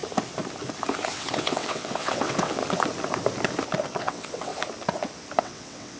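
Hand balloon whisk beating fresh cream in a stainless steel bowl: quick, irregular wet slaps and clicks of the wires against the cream and the bowl, the cream close to stiff. The whisking stops just before five and a half seconds in with one sharp click.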